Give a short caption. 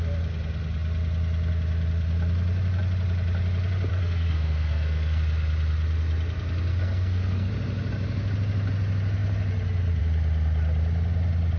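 Engine of a built first-generation Ford Bronco rock crawler running at low revs as it crawls up a tall rock ledge, a loud deep note that steps up and down in pitch as the throttle changes.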